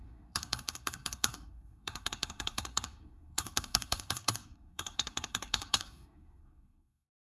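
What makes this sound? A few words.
keyboard switch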